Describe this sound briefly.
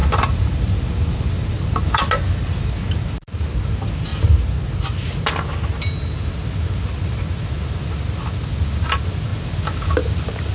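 Scattered metallic clicks and clinks from loosening and unscrewing the oil drain bolt on a car's oil pan.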